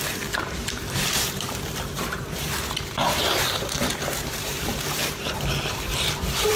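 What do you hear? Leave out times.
Plastic food glove crinkling and wet sauce-covered braised pig intestine being squeezed and chewed.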